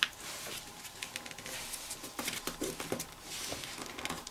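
Printer paper being folded by hand: faint rustling with soft scattered clicks as a corner is folded over and the crease pressed flat.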